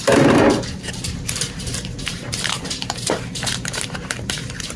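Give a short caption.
Scissors snipping open a foil trading-card booster pack, with the wrapper crinkling and tearing.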